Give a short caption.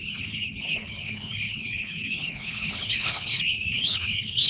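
Dense, steady chorus of peeping from a flock of 16-day-old ducklings.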